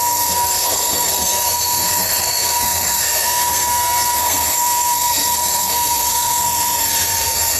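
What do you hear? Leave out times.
Loaded coal gondolas rolling past, their steel wheels grinding against the rail with a steady high squeal over a constant hiss and low rumble.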